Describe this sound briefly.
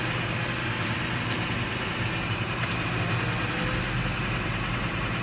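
John Deere 7530 tractor's six-cylinder diesel engine running steadily at a constant low hum, heard from inside the cab while the tractor drives slowly across the field.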